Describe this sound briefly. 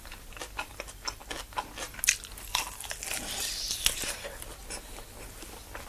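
Close-miked eating: a man chewing mouthfuls of rice taken by hand, with irregular clicks and a few louder crunches scattered through.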